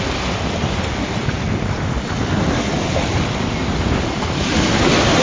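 Small waves breaking and washing up the sand at the water's edge: a steady surf hiss that swells as a wave breaks about four and a half seconds in, with wind buffeting the microphone.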